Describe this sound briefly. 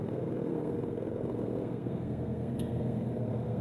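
Honda CB150R's single-cylinder engine running under way, heard from the rider's seat, mostly steady at cruise.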